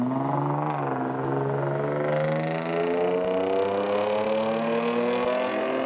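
A car engine revving up under hard acceleration. Its pitch climbs steadily for several seconds after a brief dip about half a second in, then falls away near the end.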